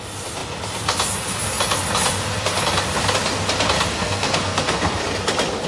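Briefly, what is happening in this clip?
A JR Shikoku 2700 series diesel limited express train passing close by.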